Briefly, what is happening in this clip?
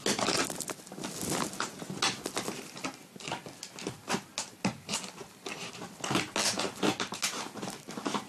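Clear plastic packaging crinkling and tearing as it is cut and pulled apart by hand.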